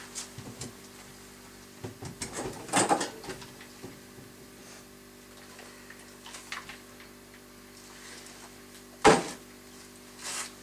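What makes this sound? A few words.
handled objects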